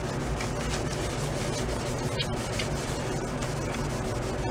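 Cloth rag rubbing steadily around the bare wooden shell of a 1936 Slingerland snare drum, wiping on a coat of wood stain.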